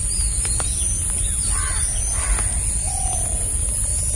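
A crow cawing twice, about one and a half and two and a half seconds in, over faint chirps of small birds and a steady low background rumble.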